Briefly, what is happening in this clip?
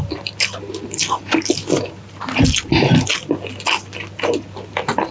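A person chewing and biting food close to the microphone: a dense, irregular run of small wet clicks and crunches with no pause.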